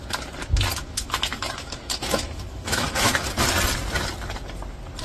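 Thin clear plastic packaging bag crinkling and crackling in irregular bursts as it is handled and opened to get a small tool out. There is one dull low bump just under a second in.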